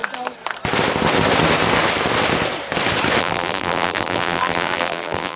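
A string of firecrackers going off in a rapid, continuous crackle that starts suddenly about half a second in, after a few scattered pops, and dips briefly about halfway through.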